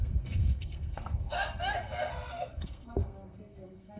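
A rooster crowing once, one call of a little over a second that rises and falls, with a single sharp knock about three seconds in.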